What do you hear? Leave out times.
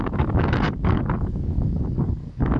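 Strong wind buffeting the microphone in uneven gusts.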